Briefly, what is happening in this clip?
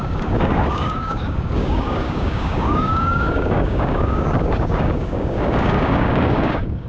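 Police siren chirping in repeated short rising whoops.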